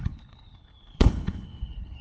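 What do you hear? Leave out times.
Aerial firework shells bursting: about eight sharp reports at irregular intervals, each trailing off in a low rumble.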